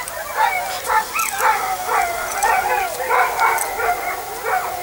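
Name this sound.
dogs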